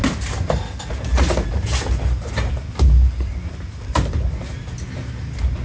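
Sparring in a boxing ring: irregular sharp glove smacks and low thumps of feet on the ring canvas, with a heavier thump about two and a half seconds in.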